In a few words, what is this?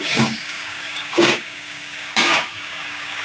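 wok stir-frying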